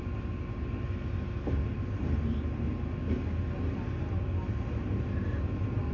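Railway carriage running: a steady low rumble with a faint steady hum over it, and a light knock about one and a half seconds in.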